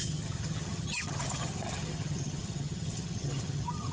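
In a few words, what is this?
animal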